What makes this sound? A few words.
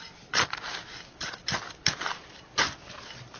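scraping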